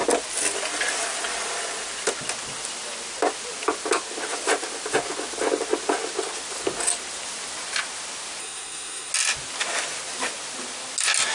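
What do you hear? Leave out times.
Hand screwdriver turning out small screws from a metal end plate: scattered clicks, short scrapes and small metallic clinks, some in quick clusters, with quiet gaps between.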